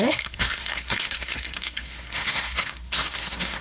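Clear plastic bag crinkling irregularly as it is handled and moved, with a short pause about three seconds in.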